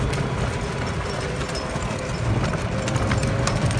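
A horse trotting, its hoofbeats clip-clopping on dirt, over the low steady running noise of the vehicle carrying the microphone.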